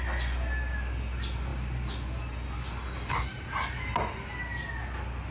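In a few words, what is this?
kitchen knife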